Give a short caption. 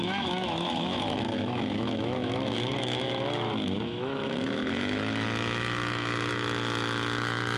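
A four-cylinder motorcycle engine revving up and down again and again as the bike spins circles on grass.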